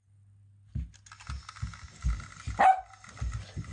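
A small dog barks once, sharply, near three seconds in, between soft low thuds of its paws bouncing on a rug as it play-bows at a toy train, with the faint whine of the battery-powered toy train's motor underneath.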